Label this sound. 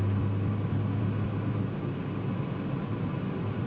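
turboprop engine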